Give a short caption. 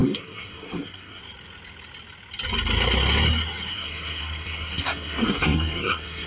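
Tractor engine running while its hydraulic tipping trailer is raised to dump soil.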